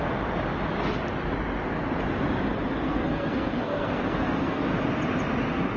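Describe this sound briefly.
Steady road-traffic noise mixed with the diesel engines of fire-brigade vehicles pulling out of the station yard on an alarm.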